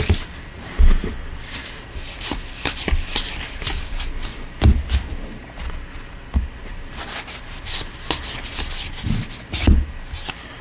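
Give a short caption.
A stack of Topps Allen and Ginter baseball cards being flipped through by hand, one after another: cardstock rustling and sliding against card, broken by irregular sharper taps as cards are moved or set down.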